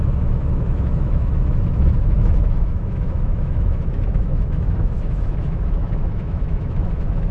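Semi truck's diesel engine and road noise while driving: a steady low rumble with no other clear events.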